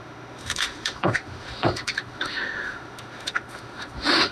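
Handling noise: a handful of light, sharp clicks and taps as a stack of plastic ID cards is held and shifted in the hand while the phone is moved, with a short rustle near the end.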